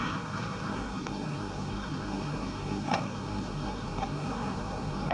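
Steady mains hum with a few faint clicks and taps as a cardboard figure box is handled and cut open with a small knife. There is a sharper click near the end.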